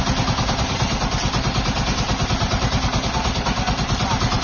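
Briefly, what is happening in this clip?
Motorized outrigger fishing boat's engine running steadily at an even speed while the boat is underway.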